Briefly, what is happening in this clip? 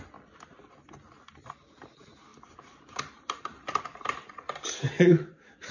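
Small screwdriver unscrewing the screws of a plastic compressor casing.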